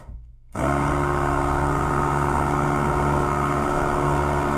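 Built-in vacuum pump of a handheld desoldering gun running steadily as it sucks up melted solder from a soldered seam. It starts about a second in and stops near the end.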